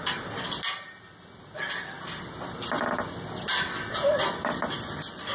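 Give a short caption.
ATV engine running and revving up and down as the four-wheeler rides through snow.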